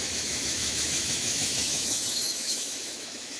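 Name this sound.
freight train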